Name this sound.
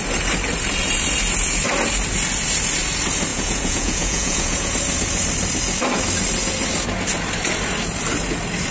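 cutting torch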